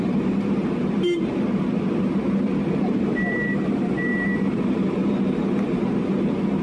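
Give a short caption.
Hydraulic piling rig's engine running steadily with a deep, even hum.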